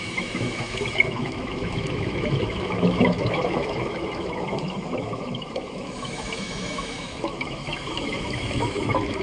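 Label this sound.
air bubbles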